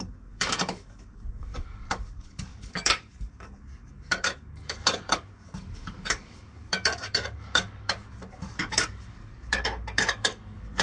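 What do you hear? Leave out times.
Quick, irregular metallic clicks and clinks of a hand tool doing up the top mounting bolt of an air-suspension bellows.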